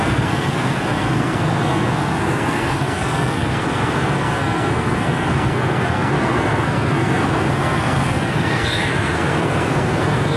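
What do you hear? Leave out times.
Dense city traffic of motor scooters and small motorbikes streaming past, a steady mix of small engines running and tyres on the road, with a few short high tones over it.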